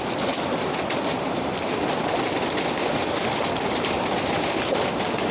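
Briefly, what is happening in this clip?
Strong gusty wind buffeting an Octagon Vanta pop-up tent, its fabric flapping and rattling in quick irregular slaps over a steady rush of wind.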